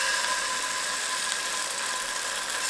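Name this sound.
frying food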